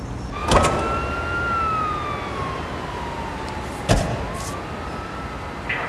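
A siren wailing slowly down and back up in pitch. Two sharp knocks sound over it, one about half a second in and another about three and a half seconds in.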